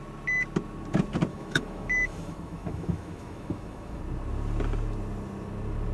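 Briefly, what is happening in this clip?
A person getting back into a car: scattered knocks and rustling.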